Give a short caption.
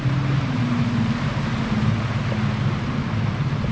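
A boat's outboard motor running steadily.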